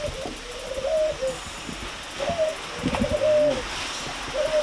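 A dove cooing, several short phrases in a row. A few low thumps come about three seconds in.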